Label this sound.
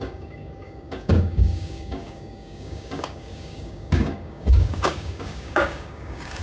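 kitchen sink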